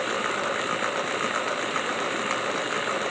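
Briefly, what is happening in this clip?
Mantua 0-6-0T 'Little Six' model locomotive running steadily on a roller test stand at low throttle, its five-pole open-frame motor turning the drivers with a steady whir: a nice quiet motor.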